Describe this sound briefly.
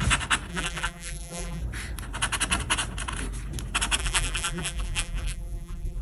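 A coin-shaped scratcher rubbing the coating off a scratch-off lottery ticket, faint and quick, in runs of rapid back-and-forth strokes with short pauses between the spots being uncovered.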